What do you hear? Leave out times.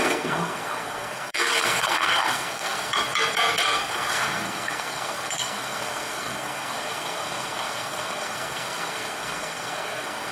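A metal ladle scraping and clinking against an earthenware pot as shallots, garlic and masala are stirred while frying, over a steady sizzle.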